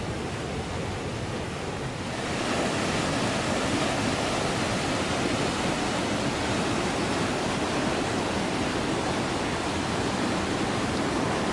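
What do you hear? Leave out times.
Temperance River rushing through a rock gorge and over small waterfalls: a steady rush of white water.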